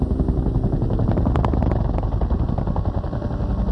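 Helicopter rotor beating in a rapid pulse, about ten beats a second, with a few sharp cracks about one and a half seconds in.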